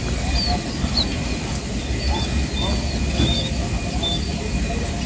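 Small birds chirping in short, high, repeated calls over a steady low rumble.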